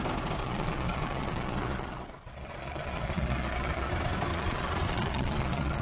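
Tractor engine running at a steady idle with a knocking beat. It fades briefly about two seconds in, then picks up again.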